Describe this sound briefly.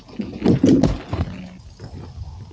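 Aggressive inline skates hitting a low ledge during grinds: sharp knocks and thuds as the skates lock onto the ledge and land back down, about seven in all, some in quick pairs, with quieter rolling and scraping between them.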